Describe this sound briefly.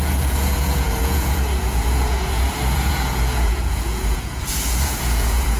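Heavy 8x4 diesel dump truck engines running under load while the trucks move and tip soil, a deep steady drone with some rise and fall in pitch.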